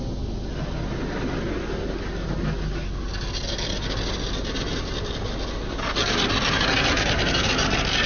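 Futura SSA touchless car wash spraying the car, heard from inside the cabin: a steady hiss of water on the roof and glass. It grows louder about five and a half seconds in as blue foam is sprayed across the windshield.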